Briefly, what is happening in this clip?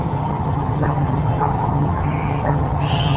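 Outdoor insect chorus: a steady high-pitched shrill.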